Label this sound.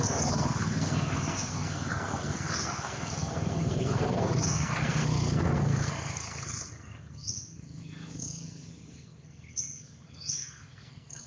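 bird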